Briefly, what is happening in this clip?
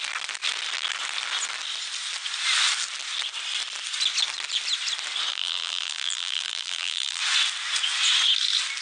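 Small birds chirping and calling on and off, faint.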